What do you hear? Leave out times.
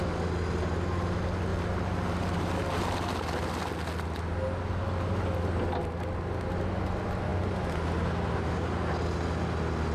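Bulldozer's heavy diesel engine running, with scattered sharp clanks and cracks.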